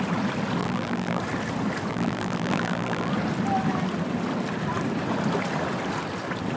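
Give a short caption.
Wind buffeting the microphone over choppy harbour water: a steady, gusty rush with a low rumble underneath.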